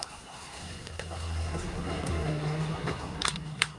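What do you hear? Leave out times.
Spoon stirring in a paper cup of tea, with scattered light clicks and scrapes.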